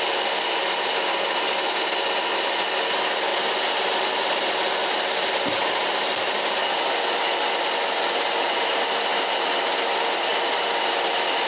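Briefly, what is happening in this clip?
Eumig super 8 film projectors running, a steady mechanical whirr and clatter from the film transport and fan.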